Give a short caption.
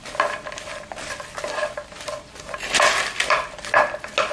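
A wooden spatula stirring sugar as it cooks to a light caramel in a hot frying pan, with a steady sizzle.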